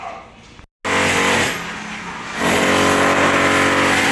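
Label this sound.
motor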